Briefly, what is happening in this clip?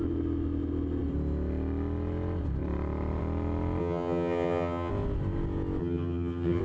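Ducati Scrambler's V-twin through a very loud full aftermarket exhaust, the rider working the gears: the engine's pitch climbs as it pulls.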